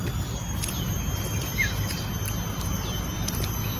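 Outdoor rural ambience: a steady low rumble with faint insect buzzing and one short bird chirp about two seconds in. A few soft clicks are scattered through it.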